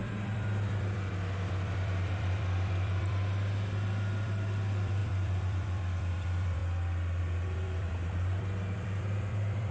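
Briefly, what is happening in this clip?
Bulldozer's diesel engine running close by, a loud steady low drone.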